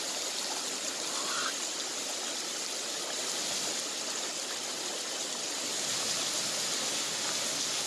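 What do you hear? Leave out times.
Rushing water of a rocky stream pouring over boulders.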